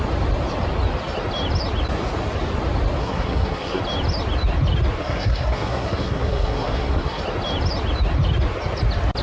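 Wind gusting over the microphone in low rumbles, with small songbirds giving short high chirps at intervals.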